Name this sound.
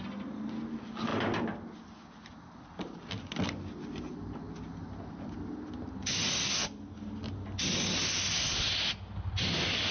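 paint spray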